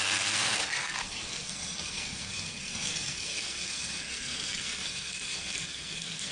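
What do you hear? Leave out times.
Battery-powered Trackmaster Thomas toy engine running along plastic track with its cargo car: a steady whirr and rattle from the small geared motor.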